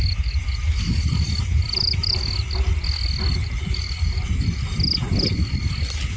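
Insects trilling in short high-pitched bursts, each under a second, repeating over and over, over a low rumble and light rustling of leaves.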